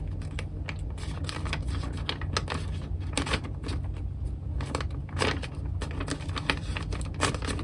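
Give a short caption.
Origami paper being folded and creased by hand: irregular crinkling and rustling with short crisp crackles.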